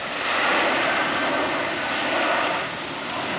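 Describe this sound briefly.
Boeing 767-300ER jet engines running at high power.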